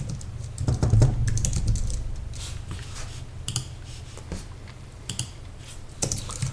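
Typing on a computer keyboard: irregular runs of key clicks with short pauses between them.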